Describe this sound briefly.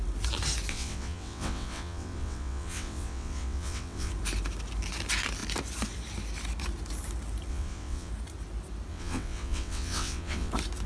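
A CD's paper lyric booklet being handled and its pages turned: intermittent paper rustles and light clicks over a steady low hum.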